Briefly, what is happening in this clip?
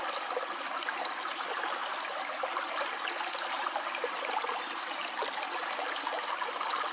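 Small stream trickling over rocks: a steady rush of running water with many small splashes and drips.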